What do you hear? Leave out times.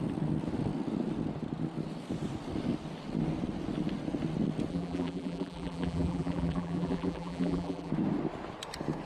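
Wind buffeting the microphone of a camera on a moving fat bike, mixed with the rumble of its wide tyres rolling on packed snow; the noise swells and dips unevenly.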